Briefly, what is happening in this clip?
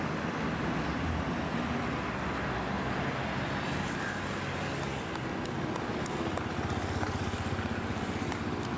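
Steady motor-vehicle and road noise with a low engine hum, broken by four very brief silent gaps.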